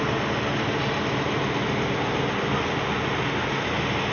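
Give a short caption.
Heavy construction machinery running steadily: a loud, even engine drone with a constant hum and no letting up.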